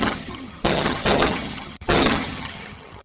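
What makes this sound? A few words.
gun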